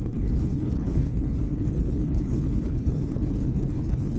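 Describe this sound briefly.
Steady cabin noise inside a Boeing 757-200 climbing out after take-off: an even, low rumble of the jet engines and airflow past the fuselage.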